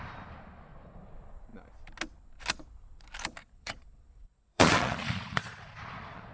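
Mosin Nagant M44 carbine: the echo of one shot dying away, several sharp metallic clicks as the bolt is worked, then a single 7.62×54R rifle shot about four and a half seconds in, its report trailing off for a couple of seconds.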